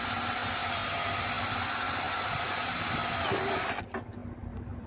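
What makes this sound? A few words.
drill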